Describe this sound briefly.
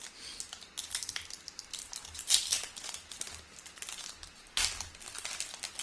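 A trading-card pack wrapper being crinkled and torn open by hand, in several short bursts of crackling tearing with quieter rustling between. The pack is slow to give, not opening easily.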